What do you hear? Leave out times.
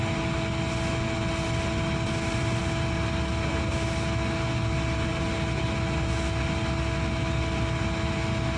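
A bee vacuum's motor runs steadily with a constant whine, sucking a honey bee swarm through a hose into a screened box.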